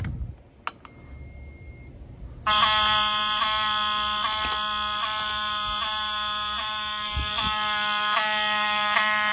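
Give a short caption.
Handling clicks at a fire alarm pull station.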